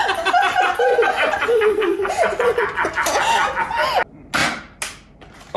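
A man and a boy laughing, then two sharp snaps from a toy foam-dart blaster being fired about four and four and a half seconds in, followed by a child's loud shout near the end.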